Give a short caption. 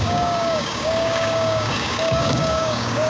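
Automated side-loader garbage truck running at the curb, its diesel engine surging several times as the hydraulic arm grabs and lifts a wheeled trash cart.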